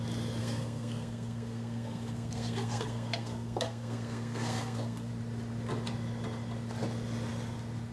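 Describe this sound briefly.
Irregular small clicks and taps of plastic headlight-mechanism parts being handled while grease is brushed into the joints.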